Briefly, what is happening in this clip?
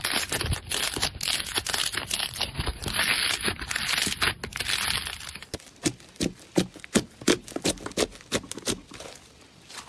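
Hands squeezing and kneading slime, with dense crackling and popping.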